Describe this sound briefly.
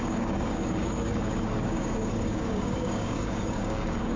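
Military helicopter hovering low: steady, loud rotor and turbine engine noise with a thin high whine.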